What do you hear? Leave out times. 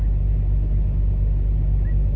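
Semi-truck's diesel engine running, a steady low drone that does not change.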